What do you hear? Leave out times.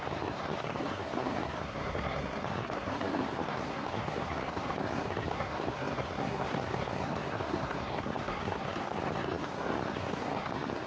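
Steady rain falling on a thatched roof of dried lontar palm leaves: an even hiss of countless drops that never lets up.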